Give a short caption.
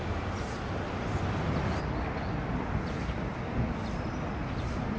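Outdoor city-park ambience: a steady rush of distant traffic, with short high bird chirps scattered throughout.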